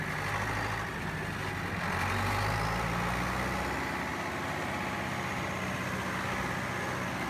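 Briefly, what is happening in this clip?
David Brown 1412 tractor's diesel engine running as the tractor is driven.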